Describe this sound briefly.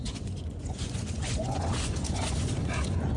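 English bulldog panting with its tongue out.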